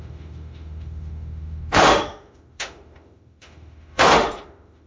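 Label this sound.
gunshot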